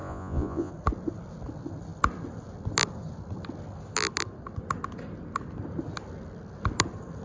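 Handling noise from a smartphone fitted with a clip-on telephoto lens: scattered sharp clicks and taps, with a quick cluster about three and a half seconds in, over a faint steady background noise.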